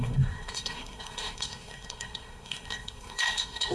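Close-miked mukbang eating sounds: fingers mixing and squishing rice on a plastic plate, with scattered small clicks of dishes. Near the end comes a louder short clink and rattle of a glass being picked up.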